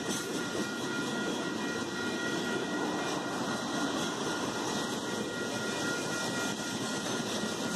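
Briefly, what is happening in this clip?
Freight cars rolling past: a steady rumble and rattle of steel wheels on the rails.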